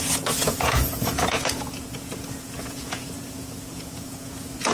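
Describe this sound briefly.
Clicks and knocks of USB plugs being pushed into and pulled out of a small USB hub, with cables shifting on the desk, in uneven clusters. A steady low hum runs underneath.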